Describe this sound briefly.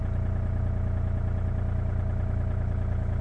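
Excavator's diesel engine running steadily at a constant speed.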